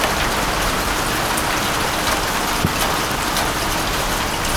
spring rain and thunder, early evening in the backyard
(Sony PCM D50)